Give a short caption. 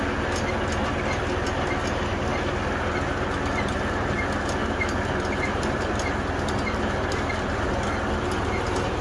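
Tractor diesel engine running steadily under load, driving a borewell drilling rig and its pump through the shaft, with scattered clicks and knocks from the rig's machinery.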